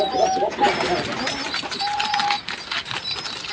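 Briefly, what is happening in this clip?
Guinea pigs feeding on a banana leaf, with many small clicks of chewing and tearing.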